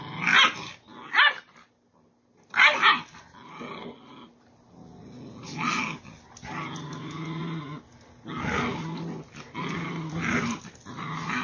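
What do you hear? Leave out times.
Cane Corso mother and puppy growling, with sharp barks breaking in, in repeated bursts with short pauses: the sound of a mother dog correcting a dominant puppy.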